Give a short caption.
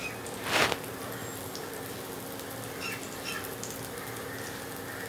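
Semolina-coated pomfret pieces shallow-frying on low heat in a little oil in a non-stick pan.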